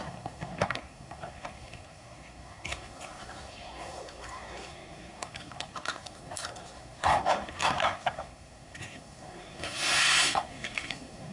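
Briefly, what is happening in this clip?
3D-printed plastic blaster-replica parts being handled and dry-fitted: scattered clicks and knocks as pieces are pushed together and set down on the table, with a few sliding scrapes.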